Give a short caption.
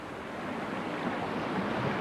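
Big-volume river rapid.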